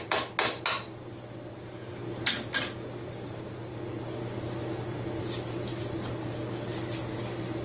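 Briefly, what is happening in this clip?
Sharp taps of a hand tool on the metal of a small two-stroke motorcycle engine's top end.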